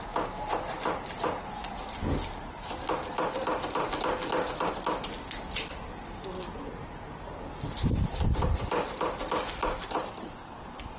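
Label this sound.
brake lever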